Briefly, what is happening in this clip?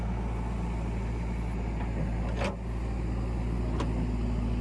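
JCB backhoe loader's diesel engine running steadily under hydraulic load as the bucket digs and swings, with three sharp knocks spread through.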